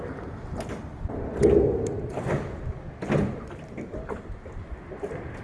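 A few knocks and thuds against an aluminum jon boat's hull, the loudest about one and a half seconds in, over a steady low rumble.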